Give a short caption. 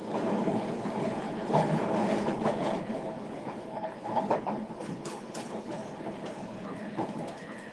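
Running noise from under a JR Kyushu 305 series electric train's motor car, heard from directly above the brake controller: steady wheel-on-rail rumble with repeated clicks over the rail joints.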